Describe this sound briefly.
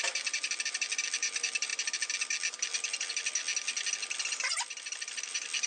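Churchill Redman shaper's table-elevating gears turned by a hand crank: scattered metallic clicks and knocks.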